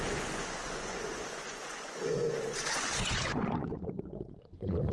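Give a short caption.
Sea water sloshing and rushing over an action camera's microphone at the surface.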